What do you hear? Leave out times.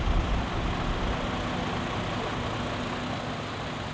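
Steady outdoor background noise with a low rumble like road traffic.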